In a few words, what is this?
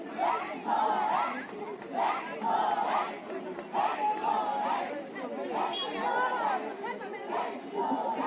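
crowd voices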